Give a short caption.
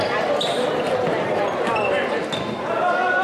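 A basketball being dribbled on a hardwood gym floor during live play, with many overlapping voices of players and spectators carrying through a large, reverberant gymnasium.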